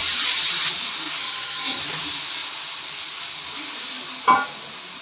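Chopped tomatoes, onions and spices sizzling in a metal pan as they are stirred with a silicone spatula, the hiss gradually dying down. A brief sharp knock comes about four and a half seconds in.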